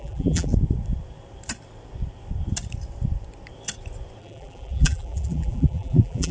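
Hand hoe chopping and scraping into soil, drawing earth up around potato plants: short sharp strikes about once a second. Wind rumbling on the microphone.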